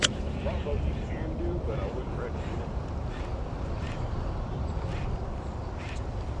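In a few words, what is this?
fishing reel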